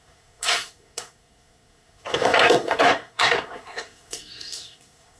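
Handling noises: a few short knocks and rustles, the loudest cluster about two and a half seconds in. They come as small embroidery scissors are picked up.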